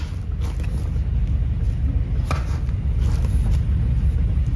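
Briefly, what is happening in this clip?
A series of sharp knocks at irregular intervals, about seven in all, over a low steady rumble.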